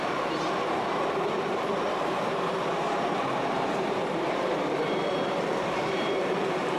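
Steady background din of a busy exhibition hall, an even rumble and hiss with no single sound standing out.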